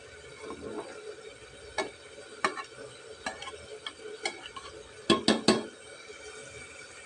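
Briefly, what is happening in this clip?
A spoon stirring cooked pea rice in a pressure cooker pot.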